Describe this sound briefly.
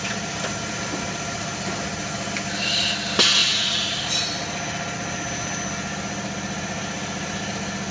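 Double-station HDPE extrusion blow moulding machine running.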